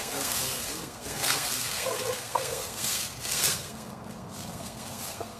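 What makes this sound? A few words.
plastic sheet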